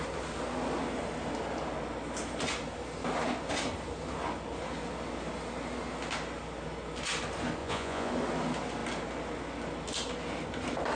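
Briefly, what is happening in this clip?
Plastic squeegee pushed in small strokes over vinyl wrap film on a refrigerator door, with irregular scrapes and rustles of the vinyl as it presses out air bubbles.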